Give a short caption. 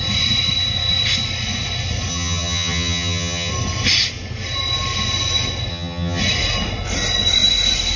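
SRT diesel-electric locomotive 5202 running slowly past with a train of LPG tank wagons: a low engine drone and wheels rolling on the rails.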